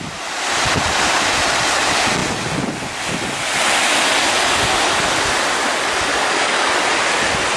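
Ocean surf washing onto a sandy beach, with wind buffeting the microphone. The wash of the waves grows louder about three and a half seconds in.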